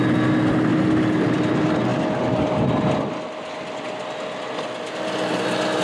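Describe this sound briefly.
New Holland T6.175 tractor engine running steadily under load while it pulls a New Holland BB940 large square baler through hay, with the baler's machinery clattering over the engine's hum.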